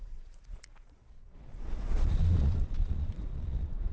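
Wind buffeting the camera microphone, with a few light handling knocks early on, then a strong gust rumble swelling about two seconds in.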